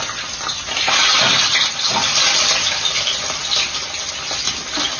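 Whole boiled eggs frying in hot mustard oil in a kadhai: a steady sizzling hiss with frequent small crackling pops.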